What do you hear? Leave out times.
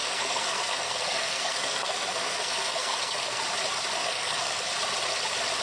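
Small waterfall splashing steadily into a shallow pool: an even rush of falling water.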